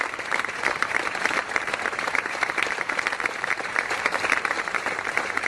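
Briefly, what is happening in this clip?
Steady applause, many hands clapping in a dense, even crackle that neither swells nor fades.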